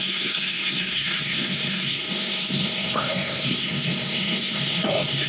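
Tap water running steadily onto a glass plate in a stainless steel sink as the plate is rinsed. Two short clinks of the glass plate, about three and four and a half seconds in.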